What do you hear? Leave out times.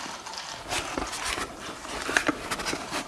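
Small motorised robot on the floor, its gears clicking and rattling irregularly.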